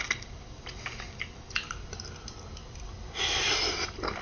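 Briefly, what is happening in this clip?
Close-up chewing of slimy cooked spinach: irregular wet mouth smacks and clicks.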